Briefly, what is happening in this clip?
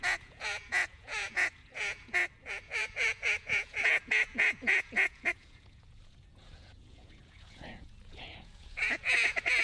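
Mallard duck call blown in long runs of short quacks, two strings of about twenty notes each with a pause between, calling circling ducks in to the decoys.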